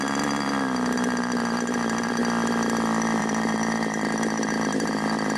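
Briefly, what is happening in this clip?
OS 61SF ringed two-stroke glow engine turning an APC 12x6 propeller on a test stand.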